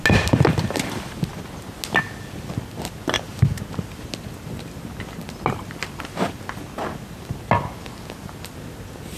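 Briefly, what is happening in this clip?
Kindling being split with a small axe on a wooden chopping block: irregular sharp knocks and cracks of the blade biting into wood.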